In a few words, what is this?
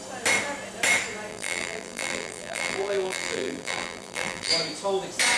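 hammer on anvil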